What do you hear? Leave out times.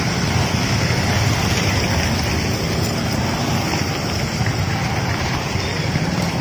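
Many motorcycles and scooters running along together, a steady drone of small engines mixed with wind buffeting the microphone.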